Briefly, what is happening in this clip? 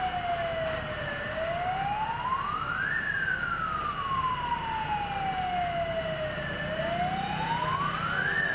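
Fire engine siren wailing in slow cycles.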